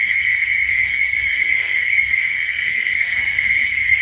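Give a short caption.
Steady, unbroken chorus of crickets, one high trill, over a faint low rumble.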